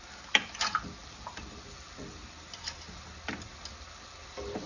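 Diced Granny Smith apples sizzling gently in butter in a skillet, a faint steady hiss, with a few sharp clicks and taps scattered through it.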